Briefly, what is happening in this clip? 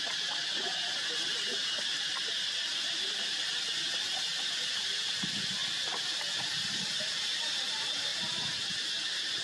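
Steady high-pitched drone of a tropical insect chorus, with a few faint squeaks and small clicks coming and going over it.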